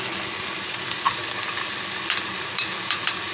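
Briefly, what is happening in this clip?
A kitchen knife chopping bacon on a plastic cutting board in quick, rhythmic strokes.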